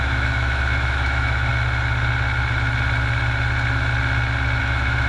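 Piper J3 Cub's engine and propeller running steadily in flight, heard from inside the cockpit as an even, low drone.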